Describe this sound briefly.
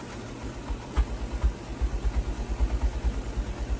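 Kitchen knife chopping on a wooden cutting board: a few sharp taps.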